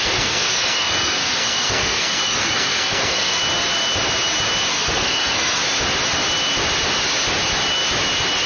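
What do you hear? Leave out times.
Jet funny cars' jet engines running: a loud, continuous rushing hiss with a steady high whine over it.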